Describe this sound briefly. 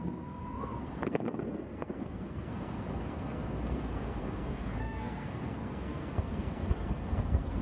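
Fireworks salute going off.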